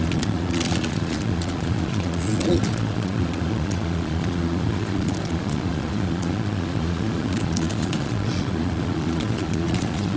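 Candy-bar wrapper crinkling and rustling now and then, over a steady low background hum.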